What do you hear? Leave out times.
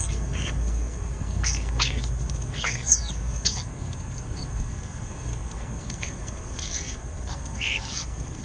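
European starlings calling as they forage: scattered short, harsh calls and whistles.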